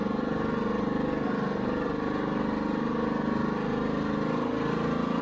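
Harbor Freight Predator 79cc single-cylinder four-stroke engine on a motorized bicycle, running steadily while riding, with a slight dip in engine speed about three and a half seconds in.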